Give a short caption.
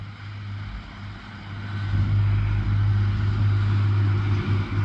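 Diesel multiple-unit passenger train passing close by: a steady low engine drone with rolling wheel and rail noise.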